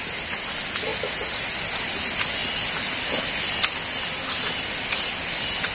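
Wet lip smacks and clicks of a man chewing a mouthful of rice and meat, a few sharp ones a second or two apart, over a steady hiss.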